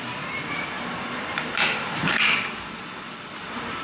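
A quiet pause in a small room: faint steady room hiss, broken by two short sharp clicks a little over half a second apart near the middle, the second one louder.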